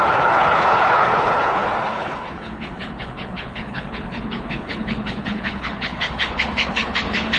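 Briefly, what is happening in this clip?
A passing train's coaches roll by with a steady rush.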